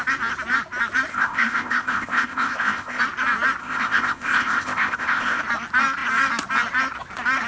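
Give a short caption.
A flock of Indian Runner ducks quacking and chattering together, many overlapping calls without a break.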